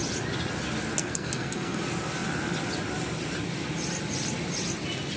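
Ballpoint pen writing on paper: faint scratching, with a few light taps about a second in, over steady background noise.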